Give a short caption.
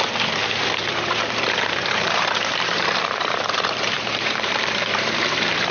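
A 4x4 driving along a rutted dirt trail: steady engine drone mixed with tyre and wind noise, with scattered knocks and rattles over the bumps.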